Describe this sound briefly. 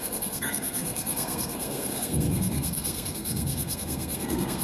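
Green coloured pencil scratching faintly on paper as a leaf is shaded in.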